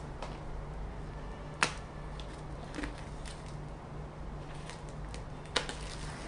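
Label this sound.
plastic bag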